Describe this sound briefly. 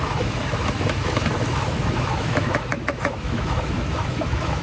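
Green Pakola milkshake full of crushed ice being stirred in a large steel pot with a long metal ladle: steady liquid sloshing and churning.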